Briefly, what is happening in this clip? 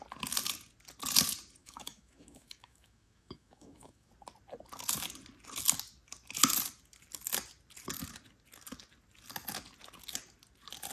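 Husky chewing a dried cod skin treat.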